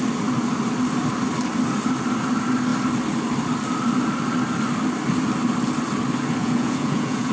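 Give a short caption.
Electric soybean grinding machine running steadily as it grinds soaked soybeans with water into soy milk slurry.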